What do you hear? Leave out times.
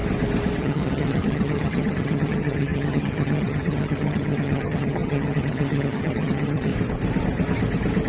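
Small boat engine running steadily at a constant speed, a low rumble with a steady hum over it, as the motorized boat moves through the water.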